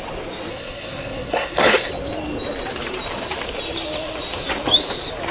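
Domestic pigeons cooing softly, with faint high chirps of other birds. About one and a half seconds in there is a single loud, sudden noise.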